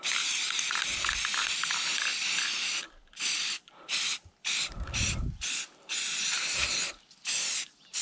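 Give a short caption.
Aerosol spray paint can spraying onto a tree trunk.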